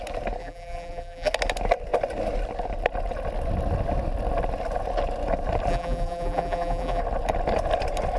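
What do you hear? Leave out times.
Mountain bike ridden over a dirt trail, heard from a camera riding with it: steady wind and tyre rush with frequent rattles and knocks from the bike over rough ground.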